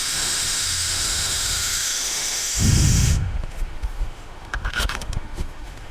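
Small handheld electric shaver buzzing steadily close to the microphone, switched off about three seconds in with a bump of handling. Light clicks and rustles of handling follow.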